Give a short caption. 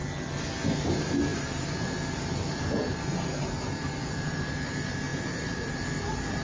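Cordless electric dog clippers running with a steady hum as they clip through dog hair.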